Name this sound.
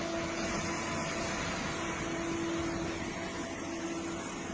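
vehicle engine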